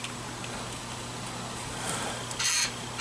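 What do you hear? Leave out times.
Soldering iron tip and wires being worked against the ignition stator plate of a 1974 Honda XR75, giving faint scattered light clicks and ticks.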